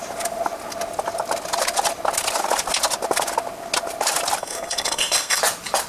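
Metal spoon stirring thick melted chocolate and hazelnut spread in a stainless steel bowl, with irregular scraping and light clicks against the sides and one sharper knock a little over two and a half seconds in.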